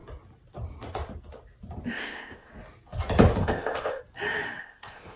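Small hooves of young goat kids tapping and scuffing on a laminate wood floor, with a louder thump about halfway through as a kid jumps up onto a person lying on the floor.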